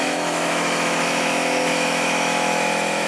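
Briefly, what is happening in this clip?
CNC woodworking lathe running with a steady motor and spindle whine.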